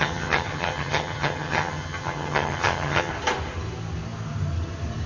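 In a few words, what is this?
hammer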